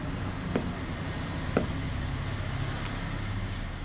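Steel spoon stirring thick dosa batter in a glass bowl, clinking sharply against the bowl a few times, about once a second, over a steady low background hum.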